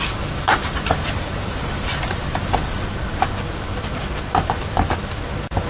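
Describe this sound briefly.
Handling noise from a hand-bound paper art book with cardboard covers: a few scattered short taps and clicks as the pages and covers are moved and the binding thread is pulled even, over a steady low background hum.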